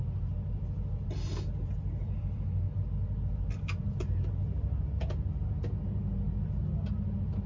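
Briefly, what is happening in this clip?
Electric train heard from inside the driver's cab: a steady low rumble and hum, with scattered sharp clicks and knocks.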